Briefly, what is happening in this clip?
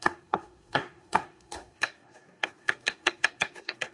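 Minced shrimp filling worked by hand in a stainless steel bowl.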